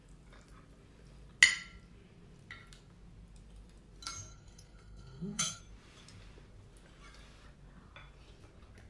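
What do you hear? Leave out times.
Cutlery clinking on dishes as people eat, a few scattered sharp clinks.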